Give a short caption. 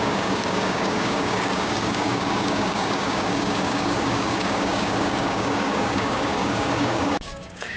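Ground chicken and broccoli sizzling in a frying pan.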